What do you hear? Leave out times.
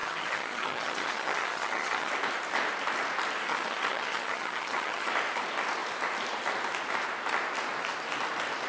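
Audience applauding.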